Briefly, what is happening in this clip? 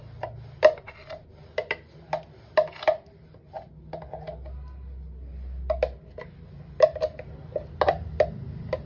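A metal spoon scraping and knocking against the inside of a plastic chopper container, scooping a crushed mixture out onto a plate.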